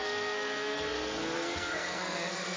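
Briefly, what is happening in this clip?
Several two-stroke racing kart engines running on the track at once, their pitch rising and falling as the karts accelerate and lift off through the corners.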